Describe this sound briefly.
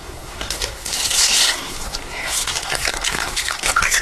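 Close-miked biting and chewing of a yellow, black-seeded treat on a stick: dense crackling and crunching, with many small clicks all through.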